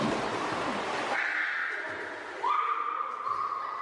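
A splash as a child jumps feet-first into an indoor pool, lasting about a second. It is followed by two long, high-pitched squeals from children, each held for about a second.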